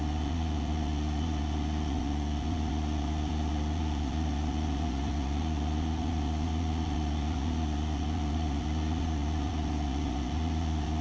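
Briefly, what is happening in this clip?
Single-engine light aircraft's piston engine and propeller droning steadily in flight, heard from inside the cockpit, with a strong deep hum.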